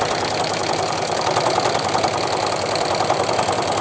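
Home sewing machine fitted with a walking foot, running steadily at speed as it stitches a straight quilting line through the layers of a quilt, a fast, even needle rhythm.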